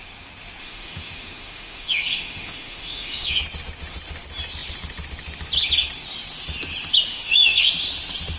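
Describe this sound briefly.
Wild birds calling.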